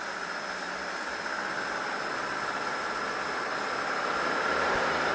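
Cessna 150's four-cylinder Continental O-200 engine at takeoff power during the takeoff roll, heard inside the cabin: a steady drone that grows slowly louder.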